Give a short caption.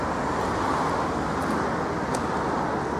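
Steady city road-traffic noise, an even rumble and hiss of passing cars without a distinct single vehicle standing out.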